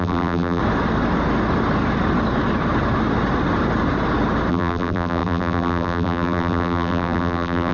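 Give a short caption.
Steady, even background noise, like distant traffic, with a few faint, short, high chirps now and then.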